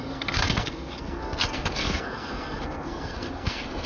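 Hard plastic of a BMW's lower active grille shutter housing and the polystyrene bumper absorber scraping and knocking as they are handled by hand: several short scrapes and clunks, the loudest at the very start and about half a second in.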